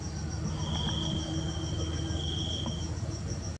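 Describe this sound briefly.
Insects chirping, crickets by the sound: a continuous rapid high trill.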